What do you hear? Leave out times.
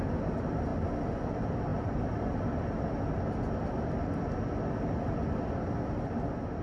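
Steady rushing cabin noise of an airliner in flight, heaviest in the low range.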